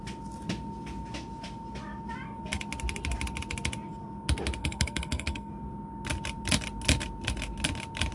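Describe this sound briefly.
Typing on a home-built 60% mechanical keyboard with Kailh Red switches, PBT DSA keycaps and a clear acrylic case.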